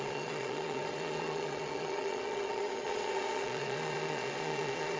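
KitchenAid stand mixer running steadily with a fettuccine cutter attachment on its hub, as a sheet of fresh pasta dough is fed through and cut into strands.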